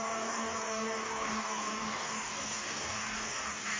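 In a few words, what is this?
freight train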